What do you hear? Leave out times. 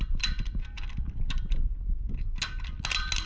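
A chrome scuba regulator clinking and clicking as it is handled and turned over in the hands: many small metal knocks, some ringing briefly, over a steady low rumble.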